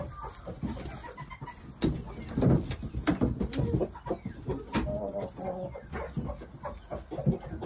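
Chickens clucking in short calls, with a loud thump about two and a half seconds in.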